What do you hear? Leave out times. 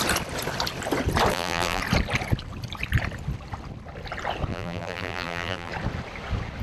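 Water rushing and splashing beside a canoe under way.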